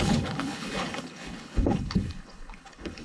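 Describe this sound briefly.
Gear being handled in a loaded canoe at the water's edge: irregular knocks and thumps against the hull.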